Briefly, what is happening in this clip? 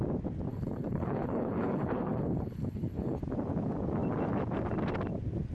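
Wind buffeting the microphone: a loud, low rush of noise that swells and dips with the gusts.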